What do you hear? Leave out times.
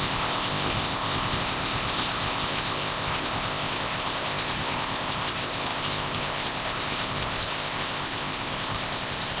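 Heavy rain pouring steadily onto a wet paved street and puddles.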